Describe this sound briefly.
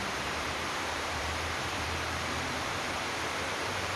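A steady, loud hiss with an uneven low hum underneath.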